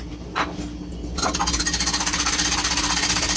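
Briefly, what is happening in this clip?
A few sharp knocks and clicks as a blender jar, bowls and an egg are handled.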